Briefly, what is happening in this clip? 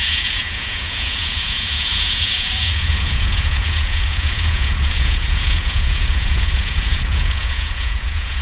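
Airflow rushing over the microphone in flight under a speedflying wing.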